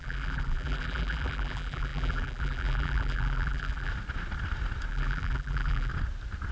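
Strong wind buffeting the microphone in gusts, with the nylon tent flysheet rustling and flapping as it is handled.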